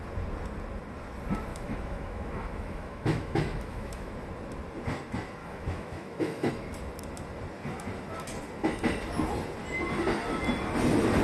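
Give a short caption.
Yokosuka Line electric train running, heard from inside the leading car: a steady low rumble with irregular clicks and clacks of the wheels over rail joints.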